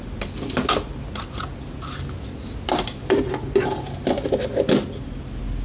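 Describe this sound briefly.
A scattering of short taps and clatters from kitchen utensils and containers being handled.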